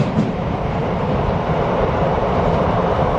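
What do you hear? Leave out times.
Sotetsu Line electric commuter train passing close by a level crossing: a steady rumble of wheels on rails with rhythmic clickety-clack over the rail joints.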